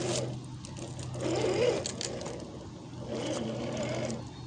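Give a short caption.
Radio-controlled rock crawler's electric motor and drivetrain whining steadily as it crawls over rocks, the pitch briefly rising and falling with the throttle.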